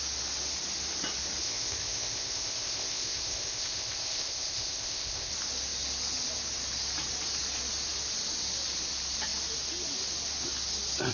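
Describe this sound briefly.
A steady, high-pitched hiss of a summer cicada chorus.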